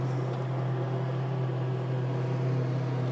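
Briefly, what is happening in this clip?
A boat's outboard motor running steadily at one low pitch, over the rush of the river current.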